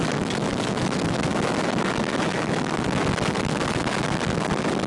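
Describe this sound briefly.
Motorboat running at speed across open water, with heavy wind buffeting the microphone, steady throughout.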